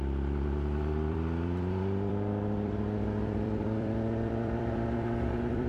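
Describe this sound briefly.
Kawasaki ZX-10R's inline-four through an SC-Project aftermarket exhaust, pulling away and accelerating hard.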